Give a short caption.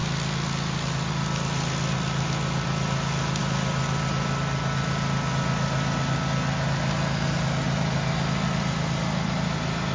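Kawasaki engine of a DR brush cutter running steadily, on a newly replaced carburetor with its idle mixture richened.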